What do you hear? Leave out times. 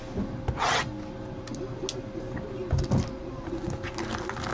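Hands handling a shrink-wrapped trading card box, with faint rubbing and scraping of plastic wrap on cardboard and a few light clicks.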